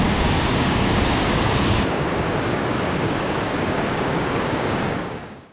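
Steady rush of the Blue Nile Falls' water pouring over rock. About one and a half seconds in it changes to a thinner rush of river rapids, which fades out near the end.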